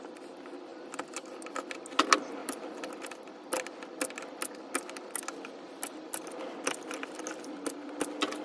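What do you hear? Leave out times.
Irregular sharp clicks and snips of hand pliers and side cutters working copper cable conductor ends, which are being prepared to go into the switch terminals.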